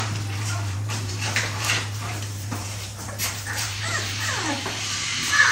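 Four-week-old XL pit bull (American bully) puppy whimpering, a few falling cries about three and a half seconds in and a sharper one near the end, while being handled for oral deworming.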